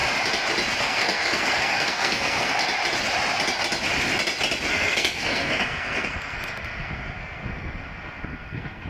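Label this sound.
passenger train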